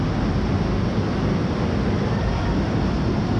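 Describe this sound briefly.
Waterfall pouring right onto the camera: a loud, steady rush of falling water.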